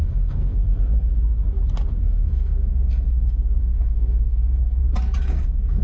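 Volkswagen Kombi van driving along a dirt road: a loud, steady low rumble of engine and road noise, with scattered knocks and rattles from bumps.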